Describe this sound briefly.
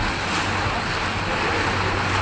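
A river tour boat under way: its engine runs with a steady low hum while water rushes along the hull and wind buffets the microphone.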